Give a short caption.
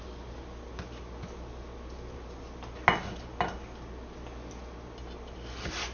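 Kitchen knife slicing Korean radish on a cutting board: a slow, uneven series of sharp knocks, about ten in all.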